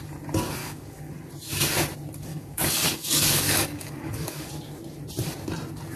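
A hand mixing maida flour into dough in a steel bowl: a series of short rustling, scraping strokes of fingers through the flour and against the bowl, the longest and loudest around the middle.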